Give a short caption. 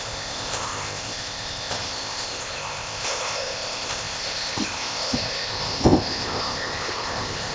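Model railway trains running around the layout: small motors whirring and metal wheels rattling along the track, with irregular sharp clicks over rail joints and points.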